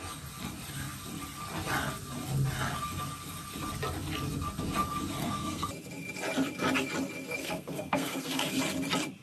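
A wooden spatula stirs and scrapes across a frying pan of curry powder frying in oil, making a continuous rasping rub. It stops just before the end.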